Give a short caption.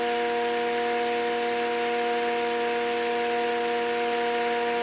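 Electric stick blender running in a jug of soap batter of oils and lye solution, mixing it toward trace.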